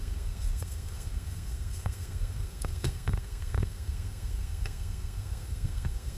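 A primer applicator dabbing and rubbing window-bonding primer onto an aluminium awning bracket: light scratching with a few small clicks about halfway through, over a steady low rumble.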